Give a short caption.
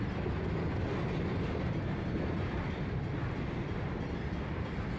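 Freight train of loaded-looking covered hopper cars rolling past close by: a steady, loud rumble of steel wheels on the rails with some clatter over the rail joints.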